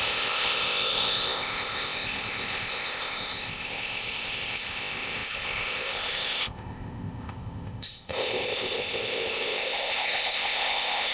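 Hand-held blowing tool, such as a heat gun, running steadily: a loud rush of air over a motor hum. It drops out about six and a half seconds in, comes back about a second and a half later, and stops abruptly shortly before the end.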